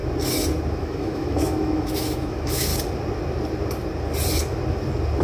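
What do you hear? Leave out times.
Kitchen knife cutting a cucumber: irregular crisp cuts, with a few louder knocks of the blade on the board, over a steady background hum.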